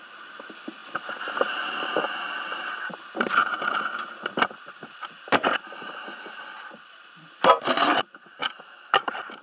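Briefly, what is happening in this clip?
A diver breathing through the scuba regulator of a full face mask.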